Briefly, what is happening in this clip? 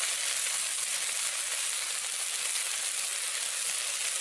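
Taro, potato and aubergine frying in oil with ground spices and fish heads: a steady sizzle in the pan.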